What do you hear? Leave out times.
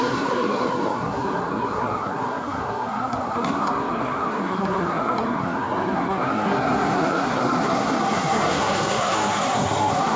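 Road traffic: cars passing on the street, the tyre and engine noise swelling and easing as they go by.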